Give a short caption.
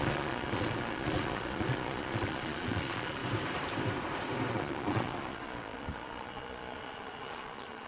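Two coupled double-deck TGV high-speed trainsets passing: the running noise swells, holds loud with a regular clatter of wheels.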